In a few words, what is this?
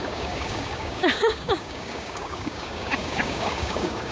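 water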